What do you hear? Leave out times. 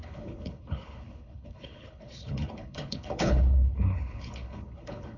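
Handling of furnace wiring at the control board: faint rustling and small clicks of wires and connectors.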